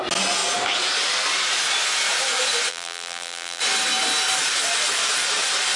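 Handheld electric angle grinder with a flap disc grinding a steel bar held in a vise: a steady hissing grind. It starts after a brief break and a sharp click about half a second in.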